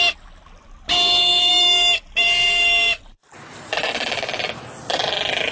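Crested caracara calling: three harsh, steady-pitched calls of about a second each, then rapid rattling calls in the last two seconds.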